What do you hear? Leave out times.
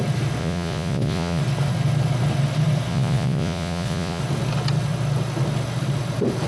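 Passenger coach of a moving train heard from inside a sleeper compartment: a steady low running rumble from the wheels and rails.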